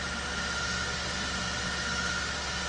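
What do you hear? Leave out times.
Steady room noise: a constant low hum and hiss with a thin steady whine above it.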